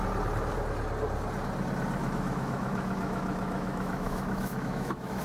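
Zetor 7245 tractor's four-cylinder diesel engine running steadily, heard from inside the cab, with a single sharp click near the end.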